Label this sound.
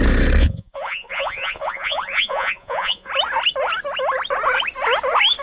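guinea pig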